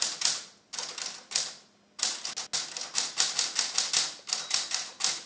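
Keys of a Halda manual portable typewriter being struck: irregular runs of sharp clacks, about three a second, broken by short pauses.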